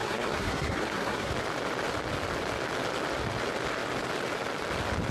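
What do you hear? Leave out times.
Steady heavy rain falling on the pond water and wet grass.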